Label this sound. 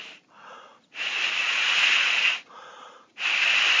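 blowing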